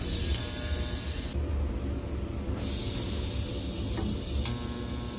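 MIG welder tack-welding a steel gusset to a roll cage tube: two bursts of sizzling arc buzz, the first short, the second a little longer starting about two and a half seconds in.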